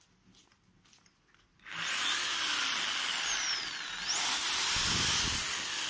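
A Bosch GST 90 BE corded jigsaw with a 650-watt motor switches on abruptly about one and a half seconds in and runs with no load, its blade stroking in the air. Around the middle its pitch falls and then climbs back up as the motor speed changes.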